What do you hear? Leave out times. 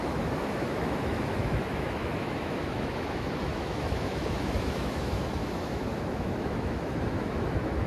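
Ocean surf washing up a sandy beach close by: a steady, continuous wash of small breaking waves and foam running up the shore.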